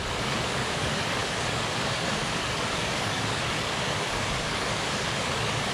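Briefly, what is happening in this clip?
A small mountain-creek cascade rushing steadily over mossy boulders.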